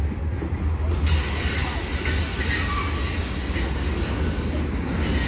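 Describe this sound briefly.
Long mixed freight train of hopper, gondola and tank cars rolling slowly past: a steady rumble of wheels on rail, with scattered clicks from the wheels and a few brief wheel squeals.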